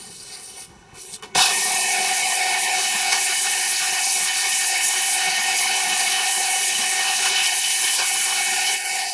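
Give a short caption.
An aerosol can of acrylic spray paint hisses in bursts with short pauses.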